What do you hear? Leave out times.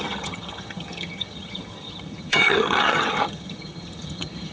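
Perforated metal skimmer stirring fruit, pumpkin and meat in a cast-iron pan: a few short scrapes and sharp knocks of metal on the pan.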